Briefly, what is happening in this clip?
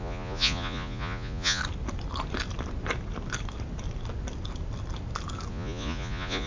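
Close-miked eating sounds of someone biting and chewing cheese pizza, with irregular sharp crunches scattered over quieter chewing.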